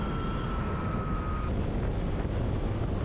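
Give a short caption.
Steady road traffic noise.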